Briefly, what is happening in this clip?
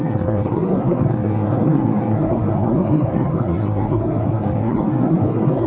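Airliner cabin noise in cruise: a loud, steady rush of engines and airflow heard from inside the passenger cabin.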